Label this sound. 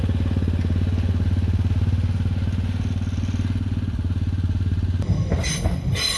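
train wheels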